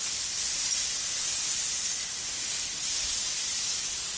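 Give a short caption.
Surf breaking and washing over rocks, a steady hiss of foam and spray that swells and fades with the waves.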